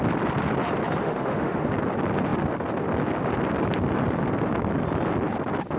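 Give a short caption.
Steady wind noise rushing across the microphone.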